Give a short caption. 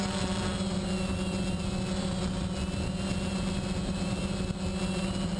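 Phantom quadcopter's electric motors and propellers humming steadily in flight, recorded by the action camera mounted on the drone.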